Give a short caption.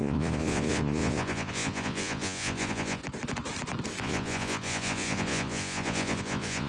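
Fireworks and firecrackers going off.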